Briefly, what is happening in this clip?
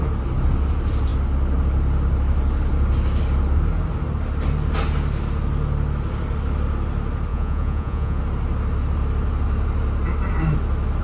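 Inside a moving city bus: steady low engine and road rumble, the engine note shifting up and down as the bus speeds up and slows, with occasional short clicks and rattles from the cabin.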